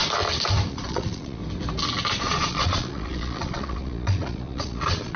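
Handling noise from a 3D-printed plastic fan housing being lifted and turned over by hand: a quick run of scrapes and clicks at the start, then a few single plastic knocks and taps.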